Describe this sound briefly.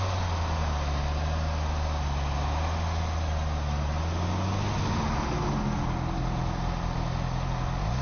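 Honda CB650R's inline-four engine running at low revs, its note rising and falling again and again as the throttle is opened and closed while creeping through slow traffic.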